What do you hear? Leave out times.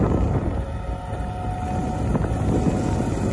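Tractor driving past at working speed with a mounted fertiliser spreader, its engine running steadily, mixed with rumbling wind noise on the microphone.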